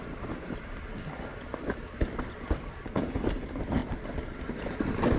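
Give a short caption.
Mountain bike descending rough dirt singletrack: tyres rolling over dirt and roots with constant rattling and knocking from the bike.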